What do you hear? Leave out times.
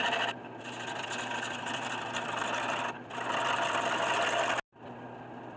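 Gouge cutting a spinning spalted maple blank on a 1981 Delta 12-inch wood lathe: a steady hiss of shavings peeling off over the lathe's motor hum, breaking off briefly several times.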